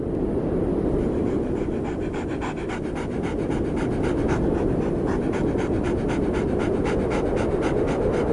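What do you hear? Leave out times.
Dog panting in quick, regular breaths.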